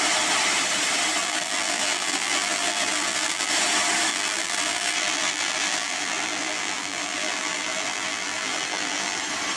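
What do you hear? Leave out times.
Band sawmill running, its steel band blade sawing through a mahogany log.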